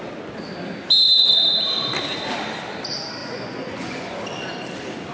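Referee's whistle: a sudden, loud, shrill blast about a second in, held for about two seconds, then a shorter, higher blast, stopping the wrestling bout. Voices from coaches and spectators sound underneath.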